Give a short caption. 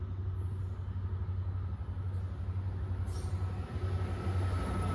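Union Pacific freight train passing close.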